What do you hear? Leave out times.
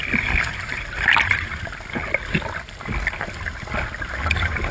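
Water heard through an underwater camera housing.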